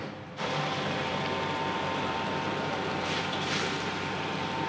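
Gas burner of a Chinese wok range lit about half a second in, then running with a steady rushing noise and a faint hum. A brief louder hiss comes a little past the middle.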